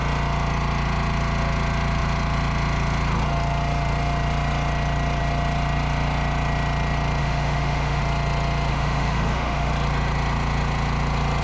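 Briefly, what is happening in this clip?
Small gas engine of a 22-ton hydraulic log splitter running steadily, driving the hydraulic pump while the ram is cycled on the rebuilt cylinder.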